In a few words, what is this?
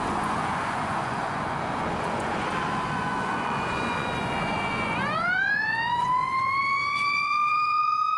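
fire engine siren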